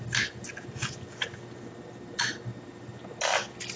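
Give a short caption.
Small screws being backed out with a screwdriver and small metal parts handled: scattered light clicks and ticks.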